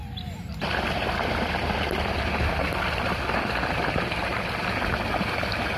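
Steady splashing of a pool fountain jet falling into the water, starting about half a second in.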